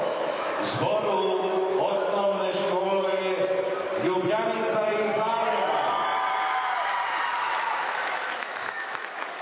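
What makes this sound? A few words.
applause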